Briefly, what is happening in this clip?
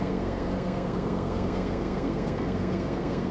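Troy-Bilt riding lawn mower engine running steadily at cutting speed while the mower drives and cuts grass, with an even, unbroken engine hum.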